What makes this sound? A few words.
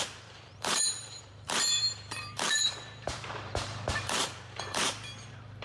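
gunshots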